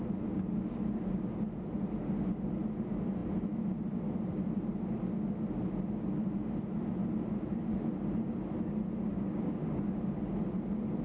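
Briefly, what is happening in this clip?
Steady drone inside the cabin of an Airbus A319-112, its CFM56 turbofan engines at idle thrust while the airliner taxis, with a few faint ticks and rattles early on.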